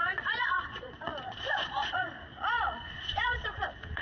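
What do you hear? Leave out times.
Children's voices calling out in many short, high cries, with a few sharp clacks of street hockey sticks striking on asphalt.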